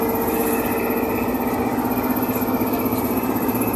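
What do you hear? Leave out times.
Ship's engine running at a steady drone, one unchanging hum with no rise or fall in pitch.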